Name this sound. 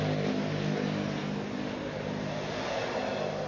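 road traffic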